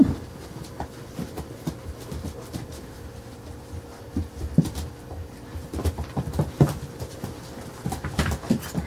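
Five-week-old Carolina Dog puppies playing and tussling: scattered short puppy vocal sounds among clicks and taps of paws and claws on a hard floor.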